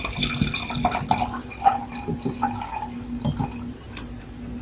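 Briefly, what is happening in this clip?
Red cherry ade poured from a plastic bottle into a glass tumbler.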